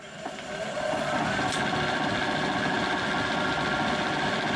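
Sioux valve grinder's replacement electric motor switched on for its first run. It spins up with a rising whine over about a second and a half, then runs steadily, belt-driving the grinder, with one click about two seconds in.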